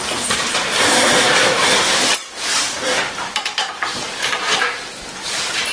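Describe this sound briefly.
Classroom handling noise: rustling and rubbing with small knocks and clatters of objects on wooden desks.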